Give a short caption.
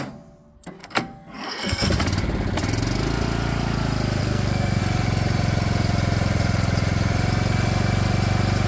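Cub Cadet XT1 lawn tractor engine catching after a few clicks, rising briefly in pitch.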